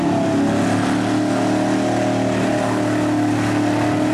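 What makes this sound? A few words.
truck engine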